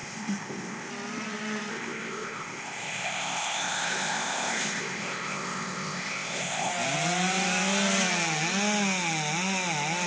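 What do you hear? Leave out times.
Two-stroke chainsaws cutting through fallen tree trunks, more than one running at a time. Their engines rev up and down continuously.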